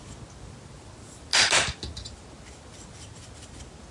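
Two sharp taps in quick succession, about one and a half seconds in, from craft supplies being handled on a tabletop. Faint room tone otherwise.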